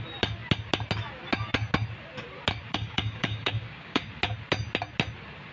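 Light hammer taps on the metal end cover of a ceiling fan motor, seating the cover onto the motor body. Sharp metallic knocks, each with a short ring, come about four half a second in runs with brief pauses between.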